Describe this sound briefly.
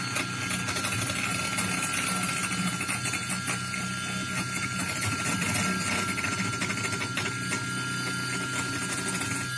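Motorised spindle with a cutting bit milling into a plexiglass sheet: a steady high motor whine and low hum under the gritty noise of the cut.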